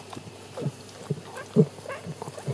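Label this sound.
puppy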